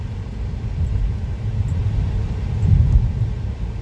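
Low, steady rumble inside a car's cabin while driving: engine and road noise.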